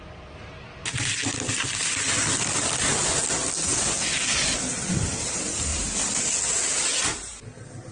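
Thin plastic masking sheet being pulled off a freshly painted car and bunched up, a loud crackling rustle that starts about half a second in and stops suddenly near the end.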